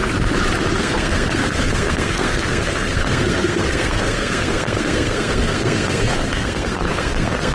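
Rainwater runoff trickling down a small erosion creek: a steady, quiet watery hiss, with a few faint scattered ticks.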